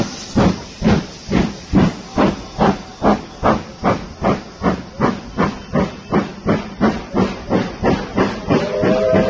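Steam locomotive chuffing, its exhaust beats quickening from about two to three a second as it gathers speed. About a second before the end, a steam whistle sounds a short chord over the chuffs.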